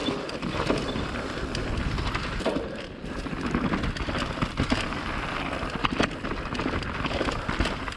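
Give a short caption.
Mountain bike descending a rocky dirt trail at speed: tyres rolling and crunching over dirt and loose stones, with the bike rattling and knocking over the bumps throughout.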